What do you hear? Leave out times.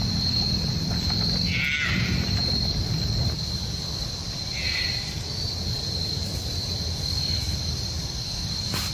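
Steady, high-pitched drone of an insect chorus.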